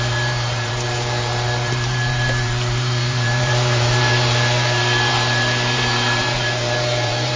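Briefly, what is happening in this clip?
A steady low hum with several fainter sustained tones above it, some fading in and out slowly.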